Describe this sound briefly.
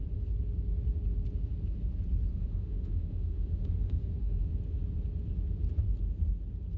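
Airliner cabin noise: a steady low rumble from the jet engines and airflow.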